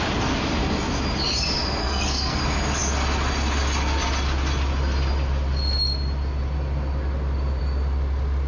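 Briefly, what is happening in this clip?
KiHa 47-series diesel railcar pulling into a station platform.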